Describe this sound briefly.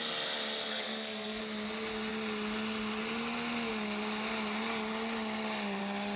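Light limited super stock pulling tractor's turbocharged diesel engine at full throttle down the track.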